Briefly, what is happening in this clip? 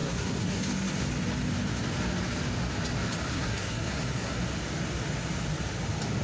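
Steady road traffic heard from inside a stationary car: motorbikes passing on the road under a constant hum, with a few faint clicks.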